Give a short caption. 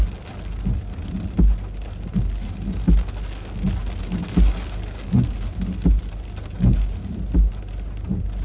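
Heavy thunderstorm rain falling steadily.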